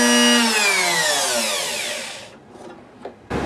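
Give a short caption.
Compact electric router running at a steady high speed.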